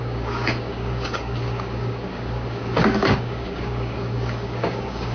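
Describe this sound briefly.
Scattered sharp plastic clicks and knocks from handling the dust cup and cyclone housing of a Eureka multi-cyclonic upright vacuum.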